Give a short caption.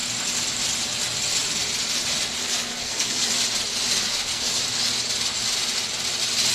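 Electric garage door opener running as the overhead sectional door closes: a steady motor hum under a continuous mechanical clatter of the door moving along its tracks.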